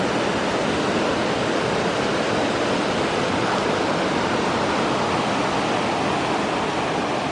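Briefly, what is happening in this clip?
Steady rush of river water pouring over a low-head dam spillway.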